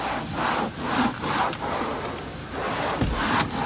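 A cloth rag wiped back and forth over a textured dashboard, a rubbing sound in quick repeated strokes, about two or three a second.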